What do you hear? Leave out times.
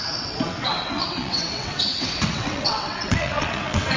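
Basketball dribbled and bouncing on a gymnasium's hardwood floor during a game, with voices of spectators and players shouting in the hall.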